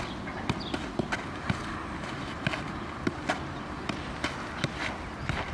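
A football being juggled with the feet: a dull thump each time the foot strikes the ball, about ten touches in a row, a little under two a second.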